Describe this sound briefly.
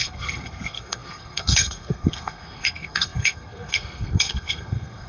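Metal spoon clinking and scraping against a ceramic bowl while scooping up adobo scallops, a string of irregular sharp clicks.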